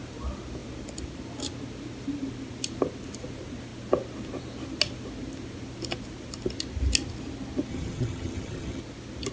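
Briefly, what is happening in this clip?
Electric linear actuator run from a 12 V drill battery, its motor running with a steady whine as it strokes the pneumatic cylinder that swings the exhaust cutout's butterfly valve.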